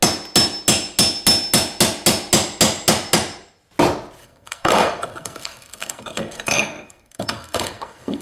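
Hammer rapidly striking a steel pry bar wedged under the tile of a shower curb: a quick, even run of ringing metal-on-metal blows, about five a second, for about three seconds. Then a few heavier blows, the loudest about four and a half seconds in, and scattered knocks as the curb tile breaks loose from its spot-set mortar.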